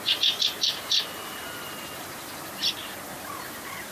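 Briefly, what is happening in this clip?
Fieldfare giving its harsh chattering call in short runs of clipped notes: four quick notes.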